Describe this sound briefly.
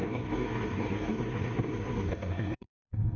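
Express passenger trains of LHB coaches passing at speed on the main line, a steady loud rumble with wheels clattering over the rail joints. The first is hauled by an electric locomotive.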